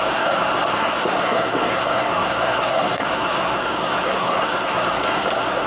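Steady background hiss with one short, sharp click about halfway through.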